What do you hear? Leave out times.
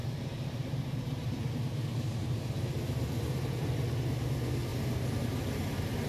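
CSX freight train passing at close range.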